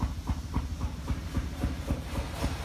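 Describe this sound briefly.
Big antique engines running.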